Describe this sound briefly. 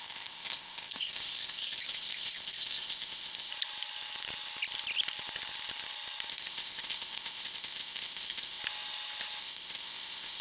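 Irregular small clicks, snips and scrapes of hand tools and wires against a bare metal chassis as hand-soldered wiring is cut out with flush cutters.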